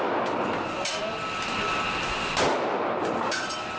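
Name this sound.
pistol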